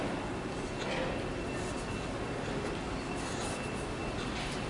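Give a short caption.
Airport concourse ambience.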